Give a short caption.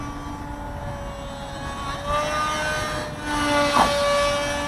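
Motor and propeller of a small foam RC flying wing, a steady whine that shifts a little in pitch as it flies overhead.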